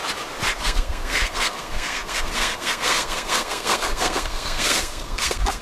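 Hand saw cutting through wood in quick repeated rasping strokes, about three a second.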